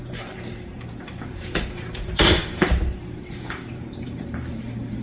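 Wooden pantry door pushed shut: one sharp bang about two seconds in, a lighter knock just after, and a few soft clicks before it.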